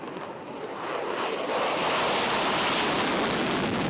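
Single-engine fighter jet, an F-16, taking off on afterburner: a loud jet roar that builds over the first two seconds and then holds, with a rough crackle in the upper range.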